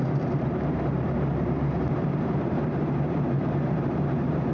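Steady jet airliner noise: an even rush with a constant low hum underneath, unchanging throughout.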